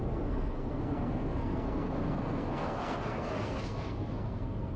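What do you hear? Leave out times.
Genovation GXE all-electric Corvette at high speed: steady wind and tyre roar inside the cabin.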